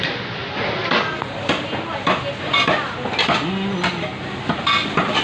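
Fish knife knocking and scraping on a wet wooden chopping block while a snapper is filleted: irregular sharp clicks and knocks, about two a second.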